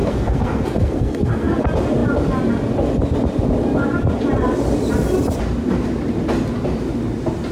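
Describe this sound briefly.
A Nagano Electric Railway local electric train running, heard from inside the car: a steady rumble with wheel clicks over the rail joints.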